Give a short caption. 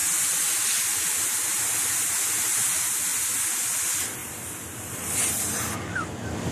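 Oxy-fuel cutting torches on a multi-torch gantry machine hissing steadily as they cut through steel plate.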